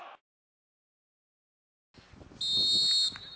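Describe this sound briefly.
A short noisy burst ends the intro.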